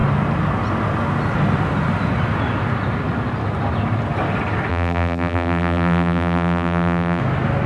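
Steady low mechanical hum over an even background rumble, unchanging throughout.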